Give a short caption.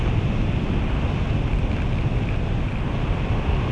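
Steady wind rush buffeting the onboard camera of a radio-controlled slope-soaring glider in flight.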